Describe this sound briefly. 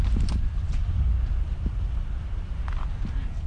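Wind rumbling on an outdoor action-camera microphone, with scattered sharp clicks and snaps throughout.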